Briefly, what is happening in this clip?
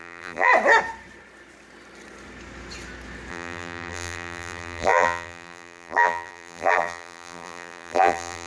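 Blue Lacy dog barking at a raccoon it has bayed: about eleven short, sharp barks at irregular intervals, a few of them in quick pairs.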